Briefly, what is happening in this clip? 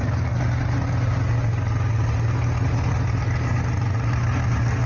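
Classic Ford Falcon sedan's engine idling as the car creeps forward at low speed: a steady, deep, loud rumble that stays even throughout.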